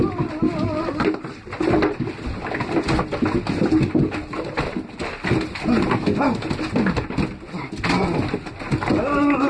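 A person's wordless voice sounds, hums and sighs, going on and off, with scattered clicks and knocks from handling.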